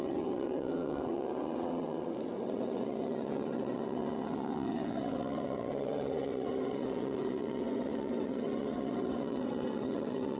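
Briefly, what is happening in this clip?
Sense ESS Dual engine sound module on an Axial SCX6 RC crawler, playing a simulated full-size engine note through its speakers. The note holds steady.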